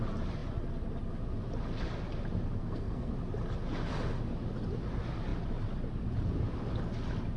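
Wind buffeting the microphone, with water lapping against a boat's hull in a few brief washes.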